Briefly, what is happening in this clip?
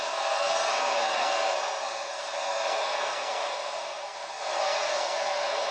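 Engines of a multi-engine modified pulling tractor running hard under load.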